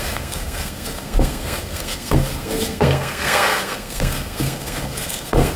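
Wooden rolling pin rolling dough on a floured wooden board: soft rubbing, with a few short knocks of wood on wood as the pin is set down and picked up, and a brief scrape about three seconds in as the dough is turned.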